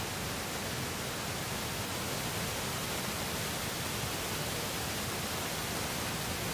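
Steady rushing of muddy floodwater pouring across a paved highway and spilling over its edge, with rain falling.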